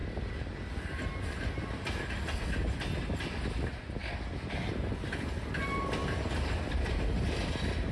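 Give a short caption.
Covered hopper cars of a freight train rolling past: a steady rumble of steel wheels on rail with a constant patter of clicks as the wheels cross rail joints, and a few brief faint squeaks.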